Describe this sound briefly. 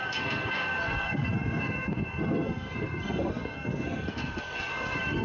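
Railway level crossing warning bells ringing continuously in a steady, many-toned clang, over a low rumbling noise that swells and fades, while the crossing is active and the boom barrier lowers.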